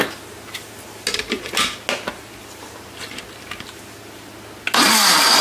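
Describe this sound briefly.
A few light knocks and clicks from handling things on the counter.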